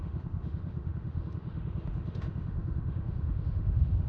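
A small engine running steadily with a fast low chug, likely the motor of a small boat. Many short, faint bird chirps sound over it.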